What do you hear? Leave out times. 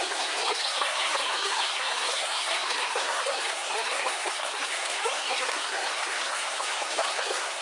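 Forest stream flowing: a steady, light rush of running water that does not change.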